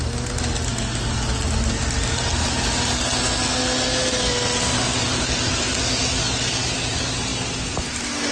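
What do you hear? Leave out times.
N gauge model train (JR West 223 series) running along the track past the camera.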